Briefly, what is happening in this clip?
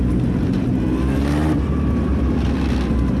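Engines of a pack of open-wheel dirt-track race cars, heard from onboard one of them, running loudly and steadily.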